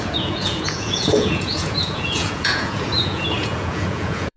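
Hand mixing crumbly sattu stuffing in a steel bowl: soft rustling with two sharp clicks against the metal. Small birds chirp repeatedly in the background.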